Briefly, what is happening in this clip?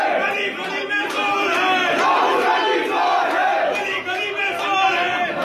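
A crowd of men shouting political slogans together, many voices at once, loud and unbroken.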